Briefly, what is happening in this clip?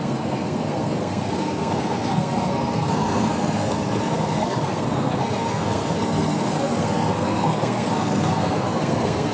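High-speed flexographic printing press running with a steady, dense mechanical noise.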